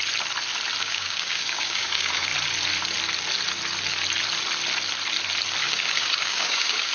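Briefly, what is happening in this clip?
Pieces of coated fish deep-frying in hot oil in a pan: a dense crackling sizzle throughout, with the occasional scrape of a utensil turning the pieces.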